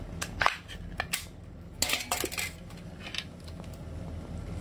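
Easy-open pull-tab lid of a can being peeled off by hand: several sharp metal clicks in the first second and a half, then a short scraping rasp about two seconds in and one more click.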